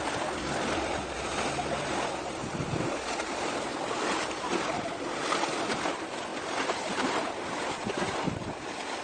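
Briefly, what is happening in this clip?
Steady outdoor rush of wind and waves by the sea, with gusts swelling and easing unevenly.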